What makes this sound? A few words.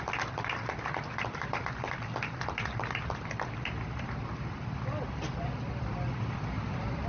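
applause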